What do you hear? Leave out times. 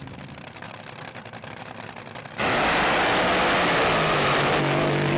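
8000 hp drag boat engines running flat out on three passes, each cut in abruptly. The engine pitch climbs hard.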